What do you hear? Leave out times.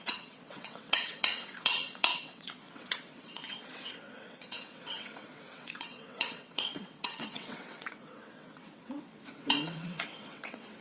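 Metal cutlery clinking and scraping against a plate while noodles are eaten.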